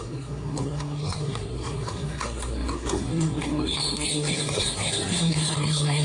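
Horse-drawn carriage ride on a paved road: sharp clip-clop clicks of hooves and the carriage. From about halfway, a rapid, even run of high, falling chirps, about four a second, joins in.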